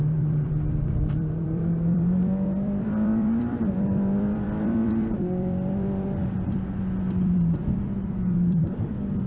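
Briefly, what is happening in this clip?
McLaren 540C's twin-turbo V8 heard from inside the cabin at track speed. It repeatedly climbs in pitch under acceleration and drops back at each gear change.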